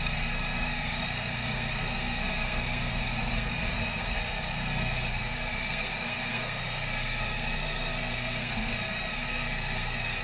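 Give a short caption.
CNC milling machine cutting an aluminium plate with an end mill on a 2D adaptive toolpath.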